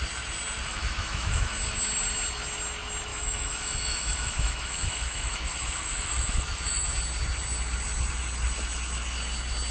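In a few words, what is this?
RC airplane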